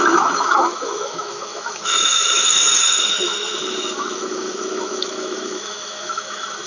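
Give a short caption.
Scuba regulator breathing heard underwater: a rushing gurgle of exhaled bubbles alternates with a high hiss of air drawn through the demand valve.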